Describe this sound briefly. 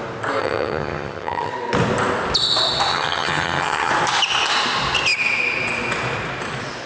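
Table tennis rally: the plastic ball clicking off bats and the table in quick, uneven strikes, with voices in the background.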